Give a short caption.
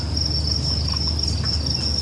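Insects chirping in a steady, evenly pulsing high trill, over a low steady hum.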